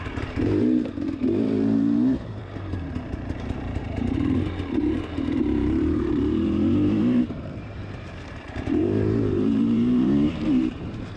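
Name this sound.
dirt bike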